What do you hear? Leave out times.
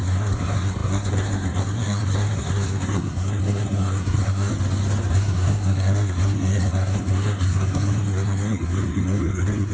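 A steady low engine drone with a constant hum, unchanging throughout, over a general background haze.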